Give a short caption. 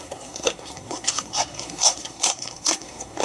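Close-up mouth sounds of biting and chewing raw green chili and winged bean.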